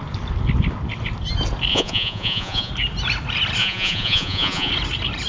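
Birds chattering in a dense run of short, quick calls that start about one and a half seconds in, over the low rumble of wind on the microphone.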